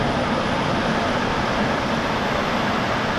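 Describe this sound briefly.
Airbus H135 P3 helicopter running on the ground with its rotor turning: the steady, loud noise of its twin Pratt & Whitney PW206B3 turboshaft engines and rotor, with a high turbine whine slowly rising in pitch.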